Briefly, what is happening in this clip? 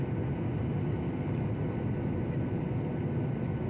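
Steady loud rush of jet-airliner cabin noise, engines and airflow, with faint steady whining tones above it, during final approach and landing.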